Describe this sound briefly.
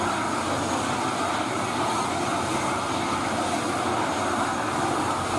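ATR 72-600 turboprop engine running steadily while the aircraft stands parked on the apron, a constant even drone with no change in pitch or level.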